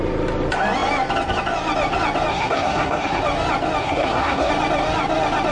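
Starter cranking the freshly swapped-in engine of a BMW E46 330i, starting suddenly about half a second in and turning it over steadily with a rapid, even beat, without catching. This is typical of a first start with air still in the fuel system.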